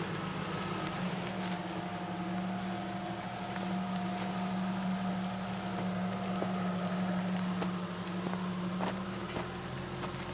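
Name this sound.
SUV engine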